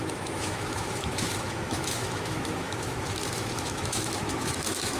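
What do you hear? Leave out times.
Clear plastic packets of earrings crinkling and crackling as they are handled, over a steady background noise.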